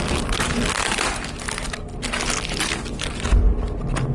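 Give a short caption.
Clear plastic film wrapper of a convenience-store rice ball (onigiri) crinkling and tearing as it is pulled off by hand, in irregular sharp crackles.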